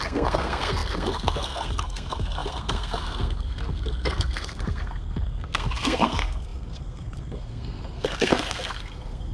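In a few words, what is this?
water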